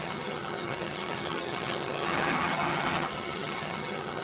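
Backpack vacuum cleaner running with a steady whine, its hose nozzle sucking up dirt from the floor of the bus. The sound swells for about a second midway as the nozzle moves over the floor.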